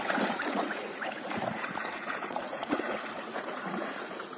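Water sloshing and trickling around horses' legs as they wade through a shallow river, with one sharp tap about three seconds in.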